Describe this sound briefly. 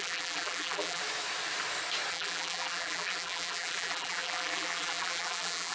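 Bathroom sink faucet running, its stream splashing over a kitten's wet fur held under it in the basin, a steady hiss with small scattered splashes.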